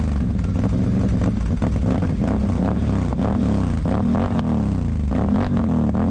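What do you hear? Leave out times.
Can-Am Renegade XXC 1000 quad's V-twin engine breathing through an RJWC dual exhaust with its noise reducers fitted.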